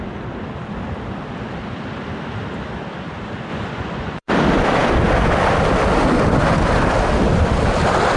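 Outdoor noise of wind and sea: a low steady hiss at first. After a sudden cut about halfway through comes loud surf washing and foaming below the cliffs, with wind buffeting the microphone.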